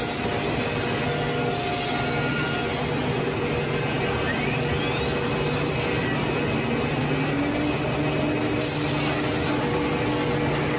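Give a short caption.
Woodmaster CNC router spindle cutting grooves in an edge-glued wooden panel, with dust extraction running: a steady machine whine.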